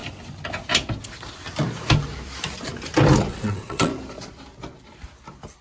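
A few separate knocks and rattles of sheet metal as a gas furnace's lower access panel is handled and fitted back into the cabinet, the loudest knock about two and a half seconds in.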